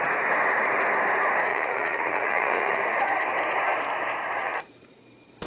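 Steady static hiss from a Sangean HD Radio receiver's speaker, cutting off abruptly about four and a half seconds in, followed by a single sharp knock.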